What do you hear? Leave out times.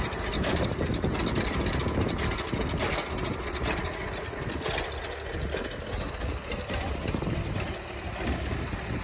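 John Deere unstyled B tractor's two-cylinder engine idling steadily.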